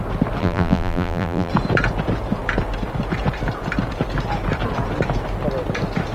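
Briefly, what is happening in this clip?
Many horses' hooves clopping on stony ground as a mounted column moves along.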